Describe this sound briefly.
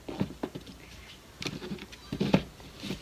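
Light handling noises: a few soft taps, clicks and rustles as a hard-shell earphone case and the earphone cables inside it are handled on a tabletop.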